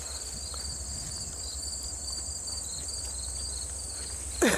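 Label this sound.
insects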